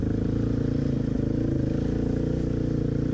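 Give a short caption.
Yamaha Raptor quad's single-cylinder engine running continuously while riding a dirt trail, its pitch rising and falling with the throttle.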